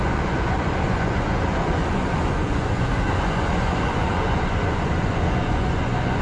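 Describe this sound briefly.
Kintetsu 7000 series subway train running steadily through a tunnel, heard from inside the front car: an even, unbroken rumble of wheels and running gear with faint steady tones above it.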